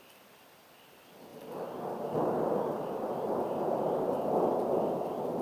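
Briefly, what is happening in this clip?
Thunder rolling in.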